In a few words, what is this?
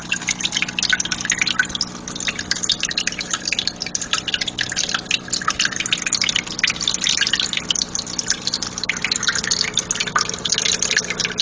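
dripping water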